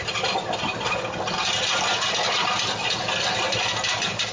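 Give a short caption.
Tractor engine running steadily under the rattle of a rear-mounted row-crop cultivator, its rolling cutters and tines working the soil between crop rows.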